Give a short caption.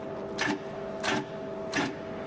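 VB36 bowl-turning lathe running with a steady two-note hum while a tool cuts the turning wood.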